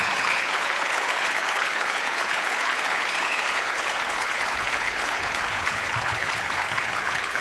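Audience applauding steadily, a dense even clatter of many hands clapping.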